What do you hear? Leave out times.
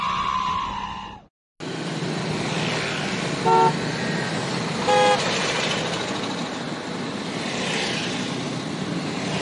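Road traffic.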